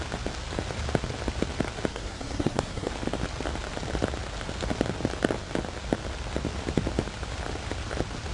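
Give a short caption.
Steady rain falling: a constant hiss with many separate, irregular drop hits throughout.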